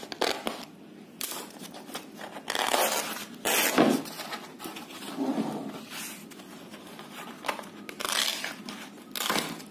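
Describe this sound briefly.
Old painted canvas being ripped and torn by hand in irregular rips and scrapes.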